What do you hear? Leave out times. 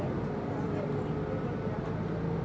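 Cabin sound of a New Flyer XN60 articulated natural-gas bus on the move.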